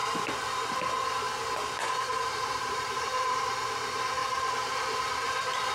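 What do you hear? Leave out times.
Electric stand mixer's motor running steadily, turning a dough hook through stiff bread dough as flour is added, with a steady whine.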